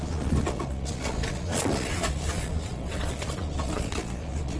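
Cardboard accessory box being opened and its contents handled, with papers and plastic bags rustling and scattered light clicks. One sharp knock about one and a half seconds in is the loudest sound, over a low steady background hum.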